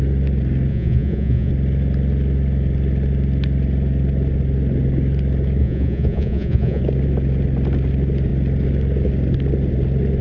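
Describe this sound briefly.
John Deere Gator 855D's three-cylinder diesel engine running as the utility vehicle drives off-road, heard from beside the front-left wheel, with tyres crunching over dirt and gravel.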